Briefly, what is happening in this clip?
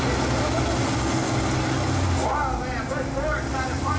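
Diesel engines of several large combine harvesters running steadily together.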